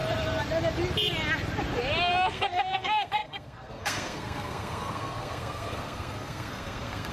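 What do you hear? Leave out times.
Street traffic with motorbike engines running over a steady road rumble.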